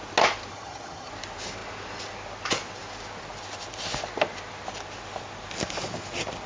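Handling noises of a paper instruction booklet held close to the microphone: a sharp tap about half a second in, then a few quieter taps and short rustles.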